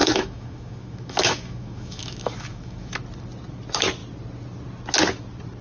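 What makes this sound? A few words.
slime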